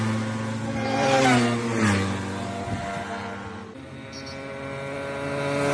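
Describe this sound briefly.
Sport motorcycle accelerating hard through the gears: the engine note climbs, drops at each upshift and climbs again, several times over.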